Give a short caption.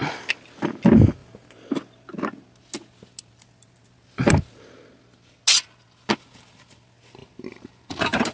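Sheet-metal parts of a butane camp stove clinking, rattling and scraping on and off as they are handled and pulled apart.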